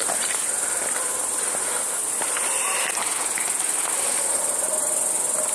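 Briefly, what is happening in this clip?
Insects chirring steadily at a high pitch, with a few faint ticks scattered through it.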